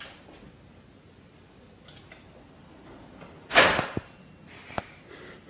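Kitchen drawer pulled open by a cat, sliding out with one sudden loud rush about three and a half seconds in, then two sharp clicks; faint scuffs before it.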